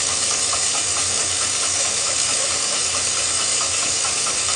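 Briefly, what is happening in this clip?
W & J Barnes camelback drill press running under its electric motor and belt drive while the bit is fed down into a workpiece: a steady hiss with a low hum underneath.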